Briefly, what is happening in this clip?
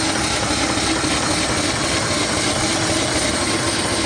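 Small single-cylinder steam engine with a flyball governor, running fast on open throttle, with a steady hiss of steam and a fast, even exhaust beat.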